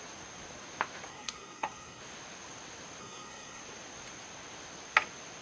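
Light clicks and taps of a steel square and ruler on a wooden beam as they are set in place for marking: three small taps between a half and one and a half seconds in and a sharper click about four and a half seconds in. A steady high-pitched insect whine runs underneath.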